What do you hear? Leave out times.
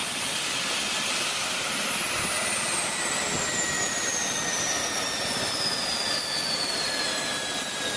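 Eurocopter EC135 twin-turbine helicopter on the ground with its rotor turning.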